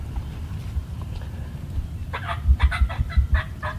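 Wild turkey calling in a quick string of short clucks, starting a little past halfway. A low rumble runs under the first part.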